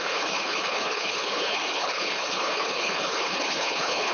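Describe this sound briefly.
Steady rushing cabin noise inside an Airbus A380 taxiing.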